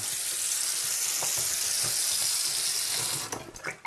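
Kitchen faucet running into a stainless steel sink: a steady hiss of water that dies away near the end, followed by a few light clicks.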